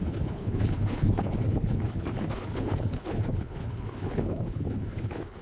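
Wind buffeting the microphone of a camera riding on a bicycle, over a steady rumble and crackle of tyres rolling on loose gravel.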